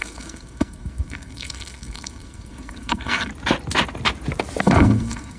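Water poured and dribbled from a plastic soda bottle onto loose dug-out soil, wetting it into mud, with scattered drips and small handling clicks of the bottle. A louder knock about four and a half seconds in.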